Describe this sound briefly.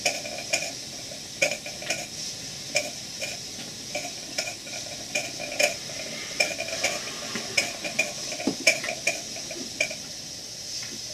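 Small live-steam model beam engine running slowly, its mechanism and exhaust giving a faint, slow clicking over a light steam hiss.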